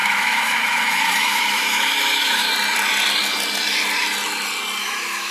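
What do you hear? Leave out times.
The simulated piston-engine sound from the onboard sound system of an FMS 1400mm P-40B electric RC model plane, running steadily with its electric motor and propeller. It fades as the model taxis away.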